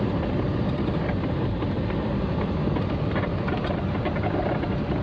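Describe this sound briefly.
Inside a Volkswagen Gol driving on a wet road: steady engine hum under continuous road noise from the tyres on wet tarmac.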